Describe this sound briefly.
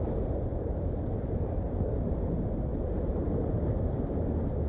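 Steady rush of wind buffeting the microphone, with sea surf washing against the concrete tetrapods of a breakwater.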